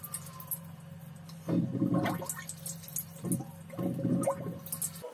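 Watery gurgling in a few short bursts, about two seconds in and again from about three and a half seconds, over a steady low hum that cuts off suddenly near the end.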